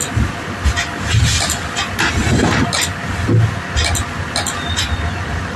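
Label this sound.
mouse clicks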